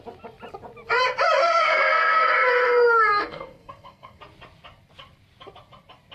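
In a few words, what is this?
chicken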